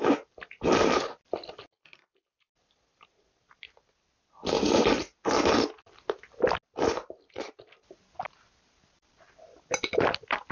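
Close-up eating sounds of noodle soup: two long slurps from a spoonful of noodles and broth, about half a second in and about four and a half seconds in, with short wet chewing clicks between. Near the end, a quick run of gulps as water is drunk from a pitcher.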